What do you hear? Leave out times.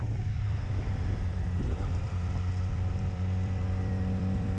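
Yamaha XJ6N's 600 cc inline-four engine running steadily at cruising speed, heard from on the bike with road and wind noise underneath.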